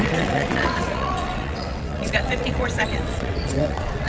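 A volleyball bounced on the hardwood gym floor several times in the second half, as a server does before serving, over echoing voices in the gym.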